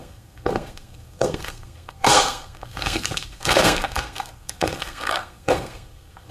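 Platform high heels knocking on a wooden floor and stamping down on white paper cups. The cups crush with two loud crunching cracks, a little under two and a half seconds in and just after three and a half seconds in, among lighter heel knocks.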